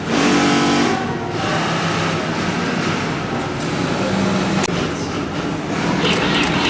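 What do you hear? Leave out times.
Twin-needle post-bed industrial sewing machine stitching leather with thick thread. It runs in three main stretches of rapid, even stitching, with pauses between them.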